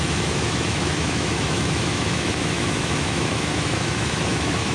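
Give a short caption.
All four Wright R-1820 Cyclone nine-cylinder radial engines of a B-17G bomber idling together with propellers turning, a loud, steady, even drone with no change in pitch.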